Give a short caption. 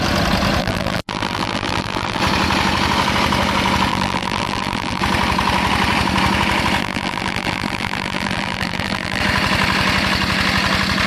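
Yanmar single-cylinder diesel engine of a two-wheel hand tractor, running steadily under load with a fast, even chugging beat while its cage wheels plow a flooded rice paddy.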